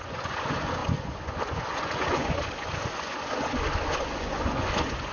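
Children splashing river water with their hands: a dense, continuous run of splashes.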